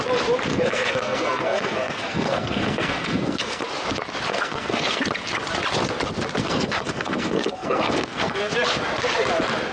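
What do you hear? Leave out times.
A basketball bouncing on an outdoor concrete court during a pickup game: many irregular, sharp bounces and footfalls, with players calling out now and then.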